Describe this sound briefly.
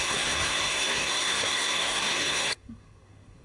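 Electric mixer running steadily at speed, its twin beaters whipping a thick creamy batter, with a whirring motor whine.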